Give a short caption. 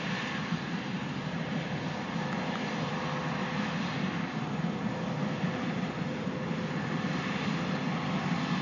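A Case IH 6130 Axial-Flow combine running while harvesting soybeans: a steady engine and machine drone that grows louder as the combine approaches.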